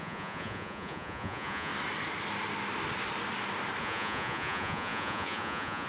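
Road traffic noise from passing vehicles, an even rushing sound that swells after the first second and holds, with one sharp click near the end.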